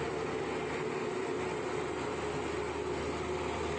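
Diesel engine of a Dynapac tandem road roller running steadily as the roller rolls close by, compacting fresh asphalt.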